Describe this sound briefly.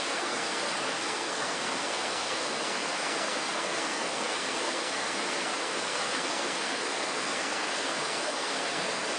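Shallow mountain stream rushing steadily over a pebbly bed and a small riffle.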